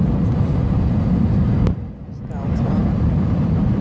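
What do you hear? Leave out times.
Airbus A319 cabin noise on approach: a steady low roar of the jet engines and airflow, heard from a window seat.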